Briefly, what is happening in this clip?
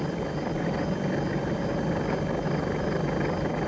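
Steady drone of an idling vehicle engine.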